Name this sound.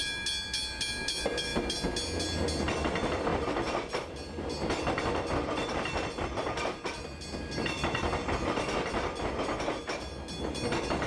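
level crossing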